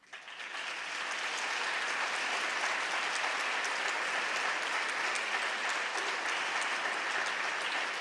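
Concert audience applauding: the clapping breaks out just under half a second in, swells within about a second, then holds steady.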